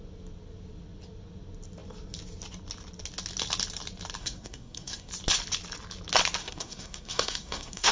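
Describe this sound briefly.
Pokémon booster pack's foil wrapper crinkling and tearing as it is opened.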